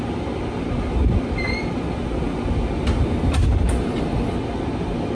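Metal spatula smoothing buttercream frosting around the side of a cake, with handling clicks and one sharp knock a little past halfway, over a steady low rumble.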